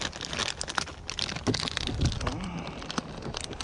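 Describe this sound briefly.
Crinkling of a clear plastic bag of soft-plastic fishing baits being handled and opened.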